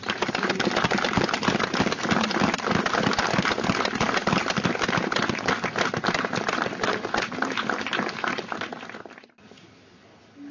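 Crowd applauding, a dense patter of many hands clapping that cuts off suddenly about nine and a half seconds in. Just before the end a woman begins to sing.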